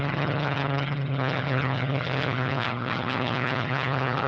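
Supermarine Spitfire's V12 piston engine running in a display flypast, a loud, steady propeller drone.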